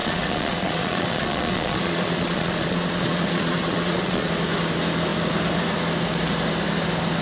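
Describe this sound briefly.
Steady hiss with a low hum in a metal shop while a TIG torch tack-welds a steel exhaust cone to its flange.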